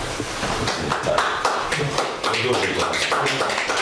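A rapid, irregular scatter of sharp taps or claps that starts suddenly, with men's voices talking over it.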